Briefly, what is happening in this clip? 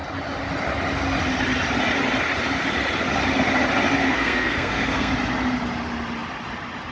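Brightline diesel-electric passenger train passing.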